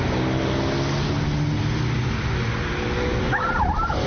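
Several sports cars pulling away one after another, their engines running at steady, overlapping pitches over the hiss of tyres on wet pavement.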